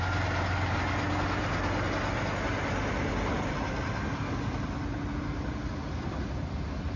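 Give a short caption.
Trucks and road traffic.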